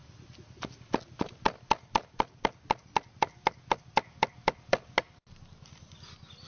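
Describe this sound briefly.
Cleaver chopping rapidly on a wooden chopping block, mincing a soft fibrous mass.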